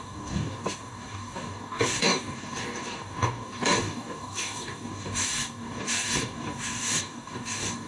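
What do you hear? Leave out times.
A folded cloth rubbing and pressing a thin taco flatbread on a hot flat metal pan.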